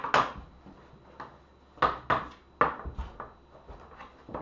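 Thin sanded wood slab handled and leaned against another slab: a series of knocks, bumps and scrapes of wood on wood, loudest right at the start and again about two seconds in.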